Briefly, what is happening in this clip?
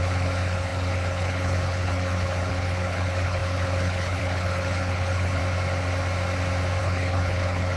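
A Blaw-Knox PF400-A tracked asphalt paver's John Deere four-cylinder turbo diesel engine running at a steady speed, with a constant low hum.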